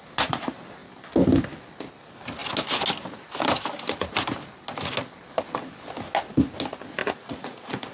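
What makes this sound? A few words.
heat gun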